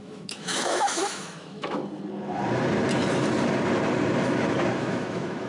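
Steam iron pressing fabric: a short, loud hiss of steam about half a second in, then a longer, steady rushing hiss of steam from about two and a half seconds in, easing off near the end.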